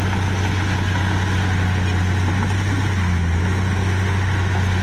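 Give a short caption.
The diesel engine of heavy earthmoving machinery running steadily at an even pitch, a strong low hum.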